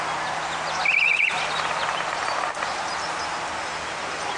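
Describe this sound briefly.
Small songbirds chirping.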